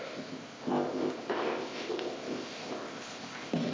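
Steady room noise in a meeting room, a hiss with faint shuffling and rustling and no clear speech.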